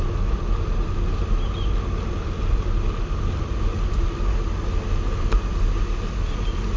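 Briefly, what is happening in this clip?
Steady low rumble of wind on the microphone and tyre noise from a bicycle being ridden along a paved path.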